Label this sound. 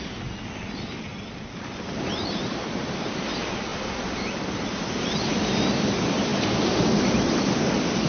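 ocean waves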